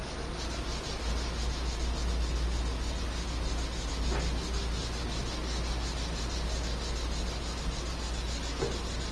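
Pencil shading on sketchbook paper: faint, steady rubbing of graphite strokes, over a low steady hum.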